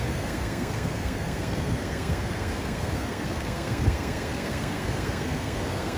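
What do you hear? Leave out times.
A river in flood after heavy rain, muddy water rushing through rapids with a loud, steady sound of churning water.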